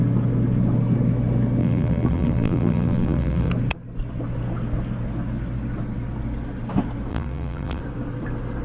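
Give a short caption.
Reef aquarium's water circulation: a steady low pump hum with water trickling and splashing.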